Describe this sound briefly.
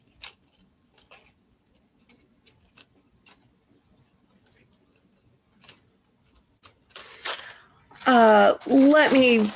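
Mostly near silence, broken by scattered faint clicks and soft rustles.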